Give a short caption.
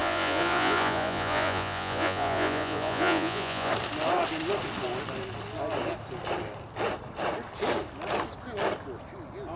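Radio-controlled 1/10-scale modern hydroplane racing boats running at speed.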